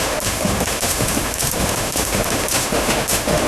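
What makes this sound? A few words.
horse hooves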